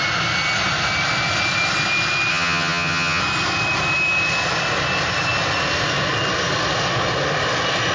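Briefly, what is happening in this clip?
Boeing 737-300's two CFM56-3 turbofan engines at takeoff power during the takeoff roll.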